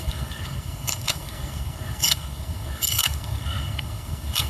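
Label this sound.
knife carving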